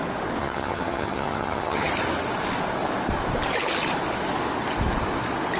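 River water rushing steadily, with a short splash about three and a half seconds in and a sharp click near the end.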